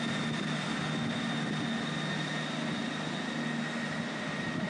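Two coupled Class 158 diesel multiple units departing, their underfloor diesel engines giving a steady drone as they pull away.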